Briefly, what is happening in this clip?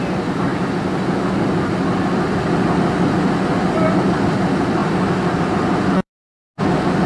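Steady running noise of the Beloit PM 5 newsprint paper machine, its reel section winding up a paper roll.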